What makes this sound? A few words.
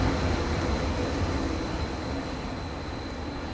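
rumble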